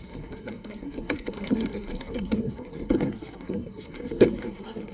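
Lake water rushing and slapping against the hull of a small sailing catamaran under way, muffled, with irregular knocks and splashes.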